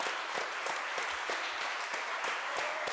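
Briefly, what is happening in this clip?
Audience applause, dense and steady throughout.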